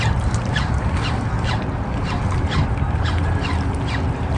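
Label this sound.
bird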